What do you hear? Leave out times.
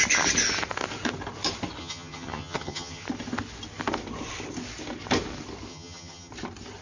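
Irregular small clicks, taps and scraping of hands working the Biasi boiler's plastic display board and its plug-in connectors, with a few louder knocks along the way.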